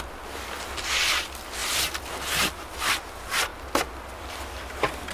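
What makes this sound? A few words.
ski rubbing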